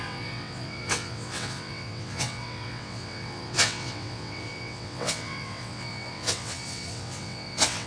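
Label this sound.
hoe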